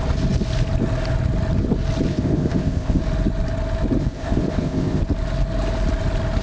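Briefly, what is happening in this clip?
Wind buffeting the microphone and waves splashing against the hull of a small boat trolling under a running outboard motor through choppy water, with a thin steady whine throughout.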